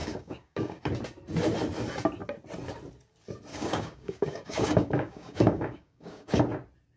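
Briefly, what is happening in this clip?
Old wooden hand plane shaving a length of lumber by hand.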